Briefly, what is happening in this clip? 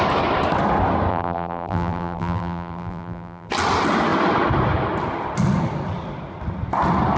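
Racquetball rally: the hollow rubber ball cracks off racquet strings and the court's walls and floor.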